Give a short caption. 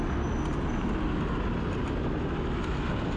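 Steady roar of car traffic echoing in a road tunnel, heard from an electric scooter riding alongside the cars, with a heavy, even low rumble throughout.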